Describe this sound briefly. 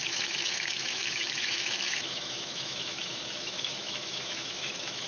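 Kitchen tap running into a sink.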